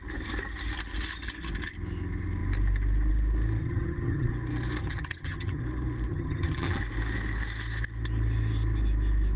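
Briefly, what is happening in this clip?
Can-Am Commander side-by-side's V-twin engine running as it drives through snow, over a steady rush of wind.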